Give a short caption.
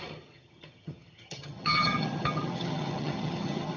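Cashews set down by hand into a cast-iron skillet, each landing with a sharp click and a short metallic ring, about half a dozen times. Under them runs a steady mechanical hum, like a kitchen appliance fan.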